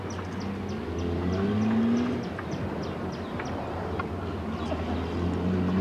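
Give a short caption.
A motor vehicle's engine running steadily.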